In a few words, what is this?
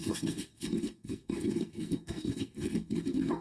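grinding and frying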